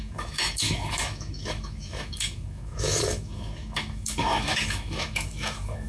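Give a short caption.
Eating sounds: a metal spoon clicking against a plate and the mouth noises of eating blanched squid in spicy dipping sauce, a string of short clicks and smacks.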